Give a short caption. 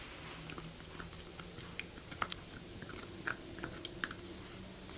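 Corgi puppy gnawing a deer antler: rapid clicks and crunches of teeth on the hard antler.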